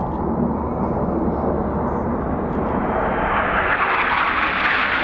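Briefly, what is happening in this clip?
Jet noise from a formation of Northrop F-5E Tiger II jets, each with twin turbojet engines, flying past.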